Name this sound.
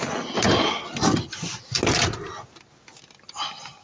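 car seat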